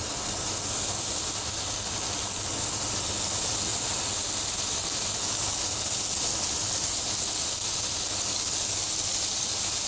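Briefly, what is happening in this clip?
Pieces of beef tenderloin sizzling in hot oil in a frying pan as they are seared, a steady sizzle that grows gradually louder as more pieces go in.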